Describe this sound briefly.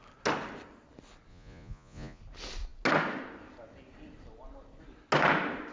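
Cornhole bean bags landing one after another on a wooden cornhole board.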